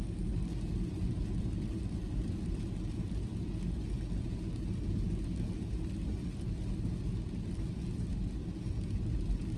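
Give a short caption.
Steady low rumble of a car's road and engine noise while driving on a wet road, heard from inside the cabin.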